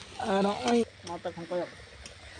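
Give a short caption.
Vegetables frying in a small iron karahi, with a steady sizzle and a metal spatula stirring and scraping against the pan.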